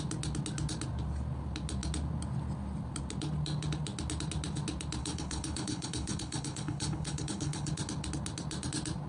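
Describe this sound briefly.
Metal palette knife working thick wet acrylic paint: rapid sticky clicking and smacking as the blade presses and lifts the paint, in runs with short pauses between strokes.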